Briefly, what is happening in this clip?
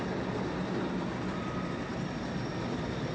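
Claas Lexion 560 combine harvester's diesel engine running steadily, a constant low drone.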